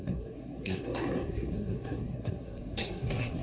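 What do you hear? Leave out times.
A two-wheel hand truck carrying a large box rolling up a folding aluminium ramp: a continuous rumbling rattle of the wheels over the metal slats.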